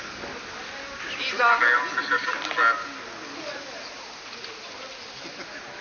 Główna, Sokołowsko, Poland - Weiss Weisslich 11e by Peter Ablinger
Weiss/Weisslisch 11e, performance Peter Ablinger
18 August 2019, ~12:00